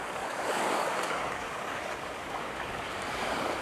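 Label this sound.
waves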